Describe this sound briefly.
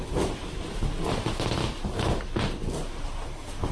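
Furry fursuit paws rubbing and patting the taut vinyl of a large inflatable pool-toy wolf: irregular rubs and soft knocks.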